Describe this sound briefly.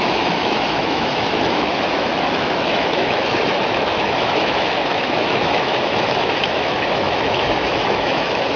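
Swollen floodwater rushing in a steady, continuous stream.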